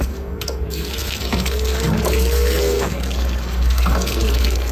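Water pouring from a plastic watering can onto loose soil around a rose, a steady splashing trickle that grows louder about two seconds in.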